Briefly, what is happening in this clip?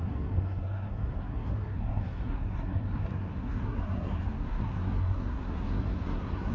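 City street traffic with a heavy vehicle's engine rumbling low and steady.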